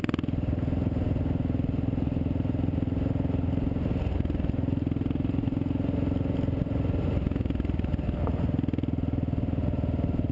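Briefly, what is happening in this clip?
Motorcycle engine running steadily under way on a gravel road, with a few short clattering knocks over the top.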